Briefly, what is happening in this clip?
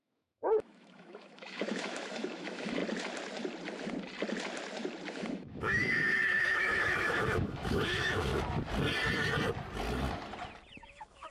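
A run of animal sounds. It opens with a donkey braying in loud pitched calls.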